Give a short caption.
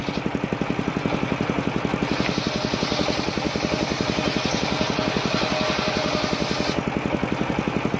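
Large circular saw bench ripping waru wood into roof battens: the saw runs steadily with a constant hum, and its hiss grows each time a plank is fed through the blade, about four cuts, easing between passes as the blade spins free.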